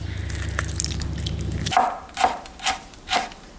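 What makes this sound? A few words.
knife chopping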